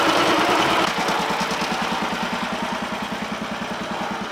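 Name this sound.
tractor engine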